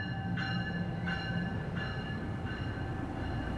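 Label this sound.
commuter train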